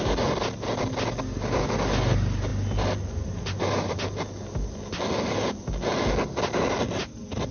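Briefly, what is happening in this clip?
Jeweller's gas torch flame running with a steady rushing hiss while heating a gold earring hoop to a glow.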